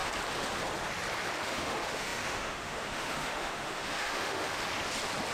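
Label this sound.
waves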